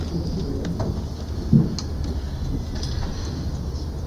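Meeting-room tone with a steady low hum, a short low voice-like "hm" a little under halfway through, and a couple of faint clicks.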